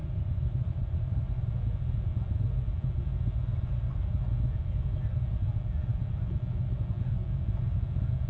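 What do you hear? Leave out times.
Steady low rumble of outdoor background noise picked up by the nest camera's microphone, even throughout with no distinct events.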